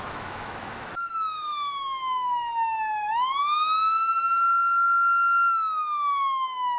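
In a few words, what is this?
siren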